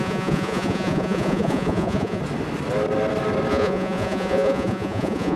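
Steady running noise of a train carriage on the track, heard from aboard. About two and a half seconds in, a train horn sounds a chord of several notes, a long blast of about a second followed by a short one.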